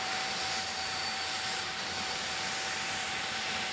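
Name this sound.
jet engine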